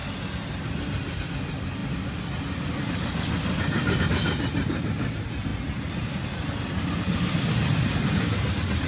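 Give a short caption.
Florida East Coast Railway intermodal freight train's cars rolling past, their steel wheels running steadily on the rails.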